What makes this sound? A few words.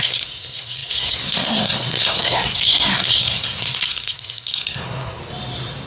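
frying food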